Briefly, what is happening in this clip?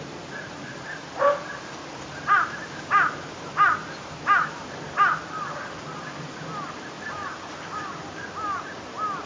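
Whooper swans calling: one call.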